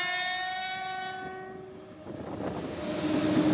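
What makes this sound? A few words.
freight train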